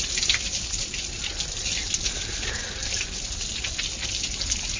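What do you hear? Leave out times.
Water pouring from a wall tap over someone's head as he rinses his hair by hand, splashing onto a concrete floor: a steady rush of running water with many small irregular splashes.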